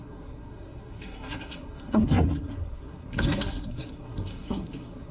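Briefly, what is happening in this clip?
Clothes hanger being handled and hooked onto a clothes rail, with scattered knocks and clicks and the rustle of a T-shirt.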